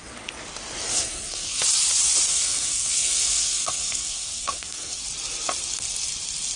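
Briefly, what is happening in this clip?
Eggplant slices sizzling in a small frying pan held over an open wood fire, with many sharp pops and crackles.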